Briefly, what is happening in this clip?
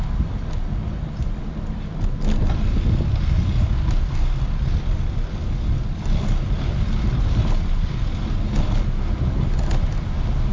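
Wind buffeting the microphone of a camera on a moving bicycle: a steady, loud low rumble, with scattered light clicks and rattles from the ride.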